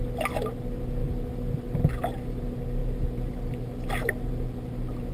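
Underwater sound of a musky lure being pulled through the water: four short, sharp clicking plops at uneven intervals over a faint, steady low hum.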